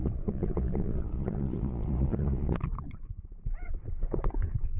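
Stream water sloshing and splashing close to the microphone, with many short knocks and a low wind rumble; it eases off about three seconds in.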